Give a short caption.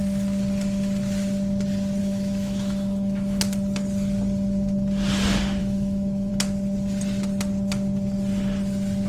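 A steady electrical machine hum, with a few light metallic clicks of kebab skewers being handled on the grill.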